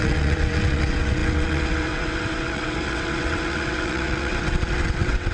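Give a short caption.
Sport motorcycle engine accelerating hard.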